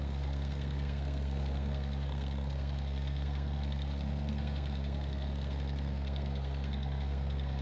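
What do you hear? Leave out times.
1959 Farmall 560 tractor engine running steadily while the tractor pulls a John Deere 1209 haybine through hay, with no change in speed.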